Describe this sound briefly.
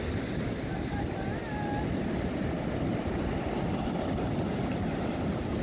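Wind buffeting the microphone over the steady wash of surf on a beach.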